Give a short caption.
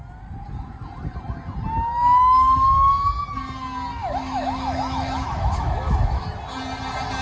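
Sirens of fire engines approaching in convoy, getting louder.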